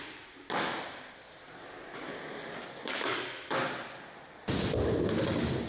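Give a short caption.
A Capsule prototype skateboard, made without maple, ridden on a concrete floor and rails. About six sharp clacks and thuds come from the board hitting and landing, with wheel roll between them.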